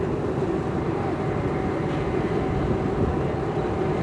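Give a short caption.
Steady drone of a coastal passenger ship's machinery heard on deck, an even low hum with no change in level.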